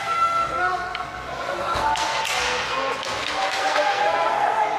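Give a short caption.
Ice hockey play echoing in a large, mostly empty rink: players' and onlookers' voices calling out, with scattered knocks of sticks and puck against the boards.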